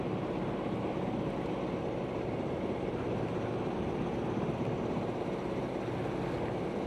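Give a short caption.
Sailing catamaran's inboard engine running steadily as the boat motors along, a constant hum under the rush of wind on the microphone and water along the hull.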